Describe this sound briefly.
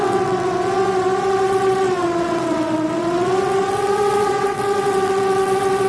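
The four HGLRC 1303.5 4500kv brushless motors and propellers of a 4-inch FPV quadcopter whining in flight, picked up by the onboard camera.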